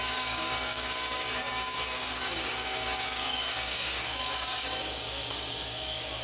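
A tool working wood: a steady, noisy sound that stops abruptly about four and a half seconds in, leaving a quieter low hum.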